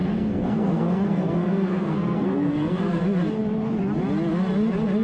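GasGas 125cc two-stroke motocross bike engine revving hard, its pitch rising and falling over and over as the throttle is worked and the gears change, with the engines of the bikes just ahead mixed in.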